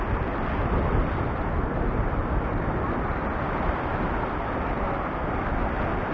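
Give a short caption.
Rough sea surf washing in over a shallow stony shore: a steady rush of breaking waves with a low rumble underneath, swelling louder a couple of times as bigger waves come in.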